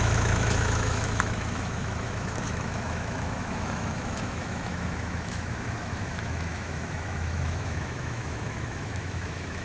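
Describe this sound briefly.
A motor running steadily with a low hum.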